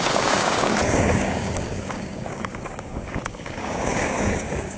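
BMW X3 SUV driving on a gravel track: a rushing noise of tyres on loose gravel with wind on the microphone, swelling twice, with a few small stone ticks.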